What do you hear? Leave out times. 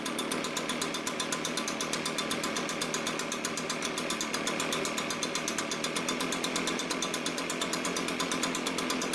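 Echo PB-580T backpack leaf blower's two-stroke engine idling with a fast, even beat.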